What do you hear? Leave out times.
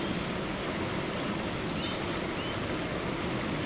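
Waterfall: a steady, even rush of falling water, with a few faint high chirps over it.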